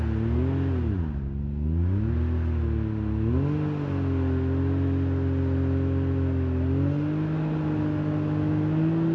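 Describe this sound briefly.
Side-by-side UTV engine revving hard on a steep rock climb, its pitch rising and falling with the throttle.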